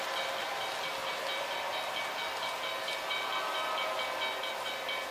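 Model trains running on a layout: a steady whir of the running trains, with a quick, even, high ticking about five times a second.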